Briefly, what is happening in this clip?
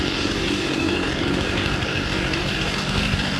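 Stihl chainsaw fitted with a small chainsaw mill, running under load as it rips lengthwise through a squared log.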